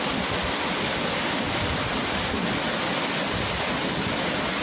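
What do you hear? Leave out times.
Waterfall pouring.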